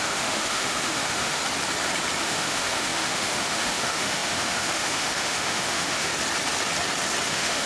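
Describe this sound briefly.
A mountain stream running over rocks in small cascades: a steady rush of falling, splashing water.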